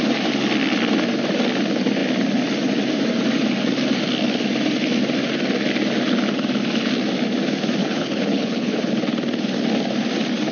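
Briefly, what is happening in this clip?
Helicopter's rotor and turbine engine running loud and steady as it hovers and sets down on the pad.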